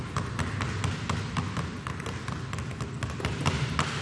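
Two basketballs being dribbled on a hardwood gym floor: a steady run of sharp bounces, about three a second.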